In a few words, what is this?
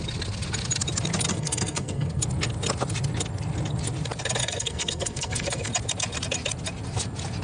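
ratchet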